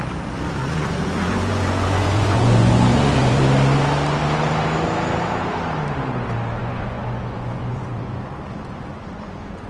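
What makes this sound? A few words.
car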